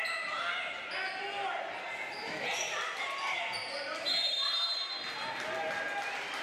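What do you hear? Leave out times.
A basketball bouncing on a hardwood gym floor amid many overlapping voices of players and spectators, all echoing in a large gym.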